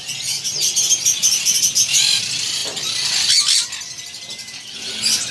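Many caged birds chirping together: short, high chirps overlapping throughout, with a few louder calls about two and a half and three and a half seconds in.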